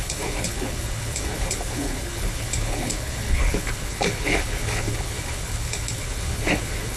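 Computer mouse clicking: about a dozen short, sharp clicks, often in close pairs, over a steady low hum.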